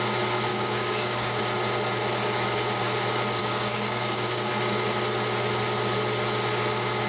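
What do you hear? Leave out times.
Metal lathe running steadily with its motor and gear drive whirring while a boring-bar tool cuts internal 24 TPI threads in a titanium tube.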